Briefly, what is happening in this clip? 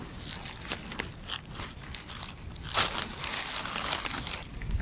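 Dry fallen leaves rustling and crackling in uneven bunches as hands brush and lift the leaf litter off a marzuelo mushroom.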